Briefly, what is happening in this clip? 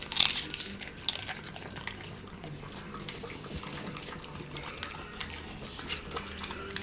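French bulldog biting and chewing a raw cabbage leaf held out by hand.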